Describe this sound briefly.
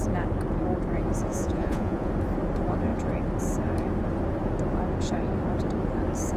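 Steady in-flight cabin noise of a Boeing 787 Dreamliner: an even, low rumble of engines and airflow, with scattered faint clicks.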